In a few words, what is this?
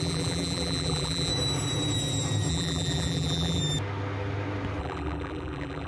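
washing machine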